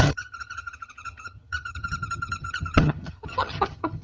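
A small animal chirping rapidly, about ten high squeaks a second, in two runs of a second or so each. About three seconds in there is a thump, followed by a few lighter knocks.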